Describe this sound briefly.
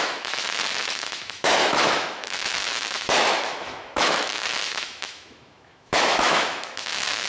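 Fireworks going off in quick succession: one bang.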